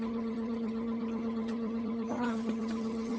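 A steady low buzzing hum that holds unchanged throughout, with a brief short squeak about two and a half seconds in.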